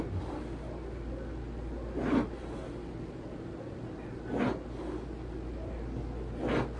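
Pencil drawn along a ruler across paper: four short scratching strokes about two seconds apart.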